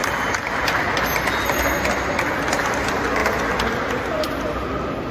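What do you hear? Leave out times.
Audience applauding, with crowd chatter and scattered sharp claps.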